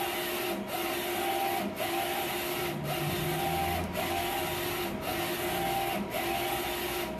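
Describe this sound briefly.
Wide-format inkjet printer printing.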